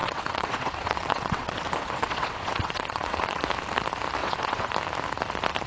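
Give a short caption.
Steady rain falling, with the sharp hits of many individual raindrops striking an umbrella held over the microphone.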